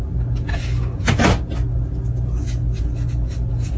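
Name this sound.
glue gun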